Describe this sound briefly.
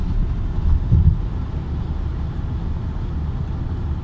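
Steady low rumble of road and engine noise inside a moving car's cabin, with a few brief louder bumps.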